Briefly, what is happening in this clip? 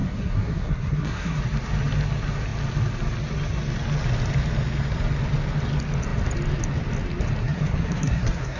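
Steady low rumble of a car's engine and tyres heard from inside the moving car.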